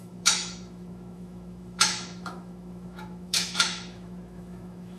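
Click-type torque wrench tightening a crankshaft main bearing cap nut, giving several sharp metallic clicks at irregular gaps of a second or two as it is pulled to its 45 ft-lb setting. A steady low hum runs underneath.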